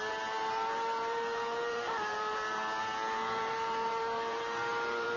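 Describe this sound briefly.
An engine revving.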